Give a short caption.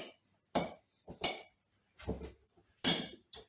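Irregular hammer knocks and metallic clinks, a dozen or more blows, some in quick pairs, with quiet gaps between, as a part is tapped home into the heated Triumph Trident gearbox inner casing.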